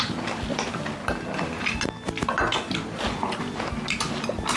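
Metal chopsticks clicking and scraping against small stainless-steel bowls while eating: irregular clinks, with a sharper clack about two seconds in.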